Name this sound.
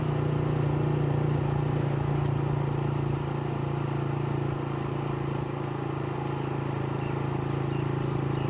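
car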